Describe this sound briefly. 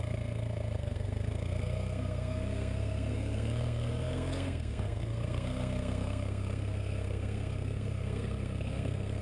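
Motorcycle engine pulling uphill on a gravel road, heard from on the bike.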